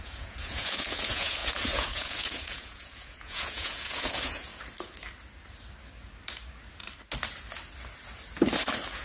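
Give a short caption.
Fresh Korean angelica-tree (dureup) shoots being torn off the tops of their stems by gloved hands, with rustling of the dry stalks: several short tearing, crinkling bursts with pauses between.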